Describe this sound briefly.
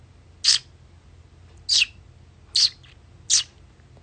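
A person whistling to a pet cockatiel, trying to get it to answer.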